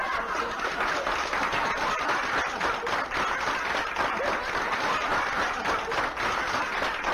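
Live audience applauding: dense, steady clapping.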